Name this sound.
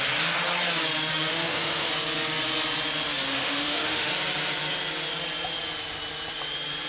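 multicopter drone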